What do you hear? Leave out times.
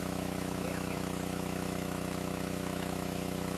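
Engine-driven large-capacity water pump running steadily, with a hiss of water spraying from its outlet.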